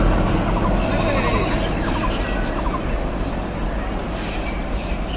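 Outdoor morning ambience: birds chirping in short calls over a steady low rumble, with a fast, even high-pitched ticking at about five a second.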